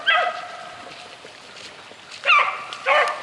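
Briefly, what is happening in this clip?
Beagles baying as they run a rabbit's track.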